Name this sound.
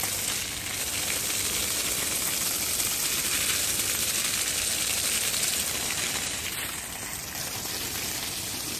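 water stream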